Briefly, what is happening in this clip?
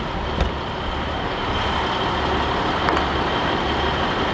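Heavy diesel trucks running: a steady mechanical din with a thin high whine.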